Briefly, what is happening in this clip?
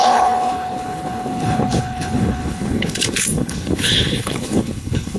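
Wind buffeting the microphone.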